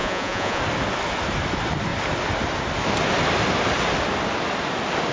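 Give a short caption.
Sea waves washing against a rocky shore, a steady surf noise that swells now and then, with some wind on the microphone.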